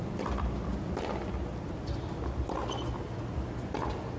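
Tennis ball struck back and forth by rackets in a rally, a sharp pop about every second and a half, over a low steady crowd and stadium background.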